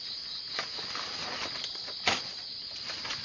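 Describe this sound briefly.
Steady high chirring of insects.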